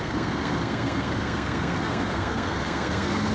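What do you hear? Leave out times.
Freightliner M2 garbage truck with a Labrie Automizer side-loader body, its engine running steadily.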